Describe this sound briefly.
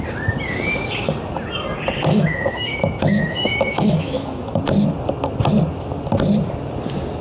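A miniature toggle switch flicked back and forth, giving a series of sharp, irregularly spaced clicks, with a short whir from a small hobby servo swinging its arm after several of the flicks. Birds chirp in the background between the clicks.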